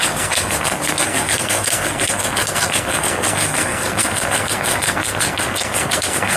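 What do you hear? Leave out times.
Chicken and vegetable curry simmering in a frying pan, a dense crackle of small bubbles popping and sizzling.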